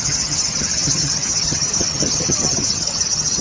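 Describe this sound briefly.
Steady, high-pitched chorus of insects shrilling without a break, with a few faint soft knocks underneath.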